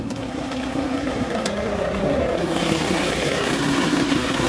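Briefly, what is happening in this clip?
Yanmar 3TNE82A three-cylinder diesel engine of a John Deere 3215B fairway mower running under way.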